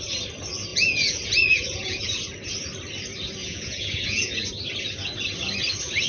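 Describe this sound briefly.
Many small birds chirping busily, with short overlapping chirps throughout.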